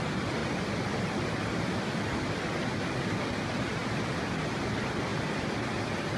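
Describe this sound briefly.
Waterfall cascading over rock ledges: a steady, even rush of water.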